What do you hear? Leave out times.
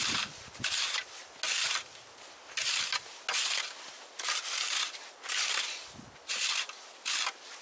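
Plastic snow shovel digging and scraping in snow.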